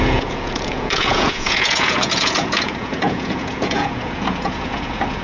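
Steel tie-down chain being handled and dragged on a rollback truck's steel deck: a loud rough rattle about a second in, then a quick run of metal clinks that thins out to occasional ticks.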